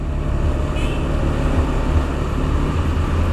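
KTM 390's single-cylinder engine running steadily under way in city traffic, mixed with wind rushing over the GoPro's microphone. A brief high chirp sounds about half a second in.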